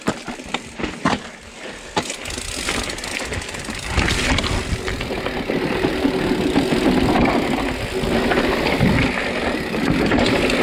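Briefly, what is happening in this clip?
Mountain bike descending a rocky, gravelly trail: tyres crunching over stones and the bike rattling over bumps, with wind rumbling on the camera microphone.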